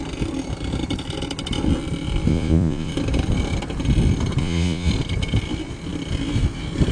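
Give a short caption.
A lifted Jeep Wrangler TJ's 4.0-litre inline-six engine running at low speed as the Jeep drives slowly over a dirt field.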